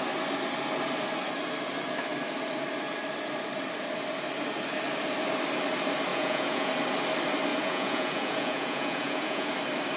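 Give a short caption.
Outdoor telecom cabinet's air-conditioning unit and cooling fans running.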